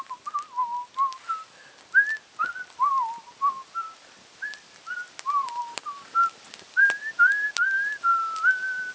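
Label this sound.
whistling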